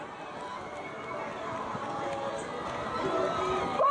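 A crowd of students' voices mingling in open air, a steady jumble of overlapping chatter with no single clear speaker.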